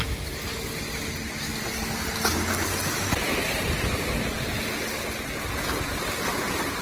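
Wind buffeting the phone's microphone at the seashore, a continuous rushing noise with a fluctuating low rumble, over the wash of the sea and a faint steady hum.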